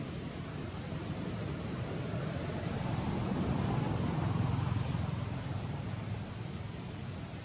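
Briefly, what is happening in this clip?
Wind buffeting an outdoor microphone.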